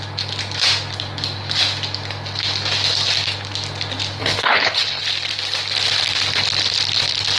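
Plastic wrapping on a pack of garlic bread baguettes crinkling and rustling as it is handled and cut open with a knife, with a few sharper rustles early on and denser crinkling over the last second or two.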